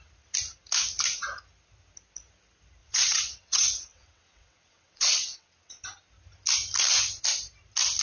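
Plastic layers of a QiYi MoFangGe 3x3 speed cube turned quickly by hand during a solve: short bursts of sharp clacking turns in clusters, with pauses between, the sound of a cube held up as very smooth-turning.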